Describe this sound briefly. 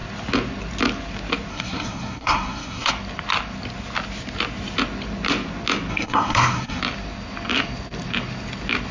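Crunchy cookie in chocolate cream being chewed close to the microphone.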